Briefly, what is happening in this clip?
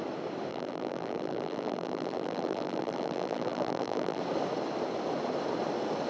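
Steady road and tyre noise heard inside a car moving at highway speed, an even rush with no horn or distinct engine note standing out.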